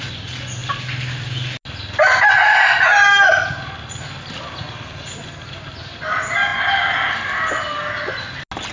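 A rooster crowing loudly about two seconds in, then a second, fainter crow a few seconds later.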